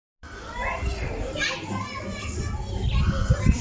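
Children's voices at play, faint, over a low rumble, starting about half a second in.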